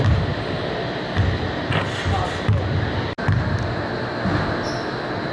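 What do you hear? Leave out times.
A basketball bouncing repeatedly on a gym floor in a large indoor hall, with a series of dull thuds, short high squeaks in between, and a few abrupt edit cuts.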